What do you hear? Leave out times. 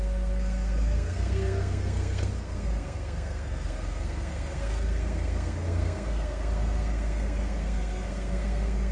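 Propane-fuelled Nissan forklift engine running as the truck drives with a load: a steady low rumble with a whine that sways slightly up and down in pitch.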